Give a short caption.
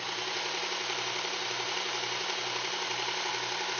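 Work Sharp belt knife sharpener with its blade grinding attachment and a coarse 120-grit belt, grinding steel off a knife blade to reshape a tanto transition into a drop-point belly: a steady hiss of steel on the belt over the motor's hum.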